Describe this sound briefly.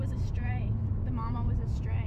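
Steady road and engine rumble inside a moving car's cabin, with short, high, wavering whines from a puppy at times.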